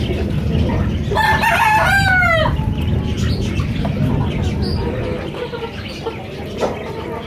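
A single loud domestic fowl call about one and a half seconds in, lasting just over a second, broken into a few short notes and ending in a long falling glide, over a low steady background hum.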